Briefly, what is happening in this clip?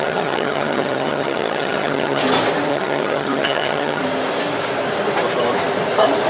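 A person slurping ramen noodles.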